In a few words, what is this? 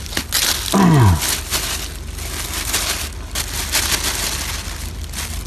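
garlic pounding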